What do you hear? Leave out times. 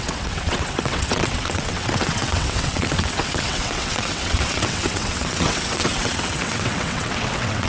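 Steady rain falling, an even hiss dotted with many separate close drop hits.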